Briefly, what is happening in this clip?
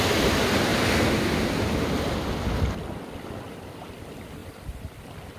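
Ocean surf breaking and washing up a rocky beach, in two surges that swell and ease off.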